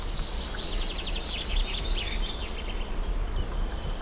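Summer countryside ambience: rapid high-pitched chirping of small wildlife, densest in the first three seconds, over a steady low rumble.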